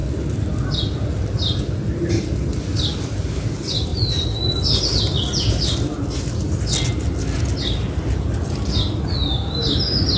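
Small birds chirping, many short high calls and slurred notes repeated throughout, over a steady low background rumble.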